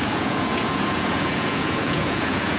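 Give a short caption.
Town street traffic.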